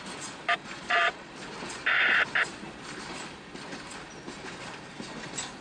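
Four short touch-tone beeps from a railroad scanner radio, between about a half and two and a half seconds in. Under them is the rolling clatter of the last empty coal hopper going by.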